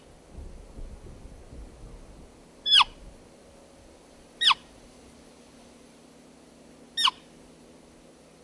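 Roe deer call blown by the hunter to imitate a doe's squeak: four short, high calls, each sliding quickly downward, a few seconds apart. A low rumble comes between the first two calls.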